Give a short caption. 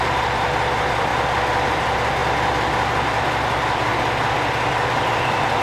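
JR Shikoku 2000 series diesel railcar idling at the platform, its diesel engines running with a steady low rumble.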